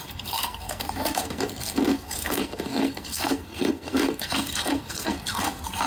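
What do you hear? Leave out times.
Thin sheets of ice being bitten and chewed.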